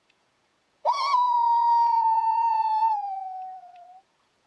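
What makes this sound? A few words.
howl call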